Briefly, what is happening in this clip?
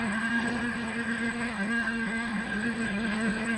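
DJI F550 hexacopter's six brushless motors and propellers droning steadily in flight, heard close up from a camera on the craft.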